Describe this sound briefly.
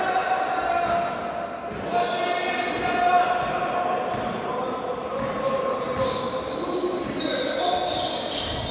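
Basketball dribbling on a hardwood court in a large indoor hall.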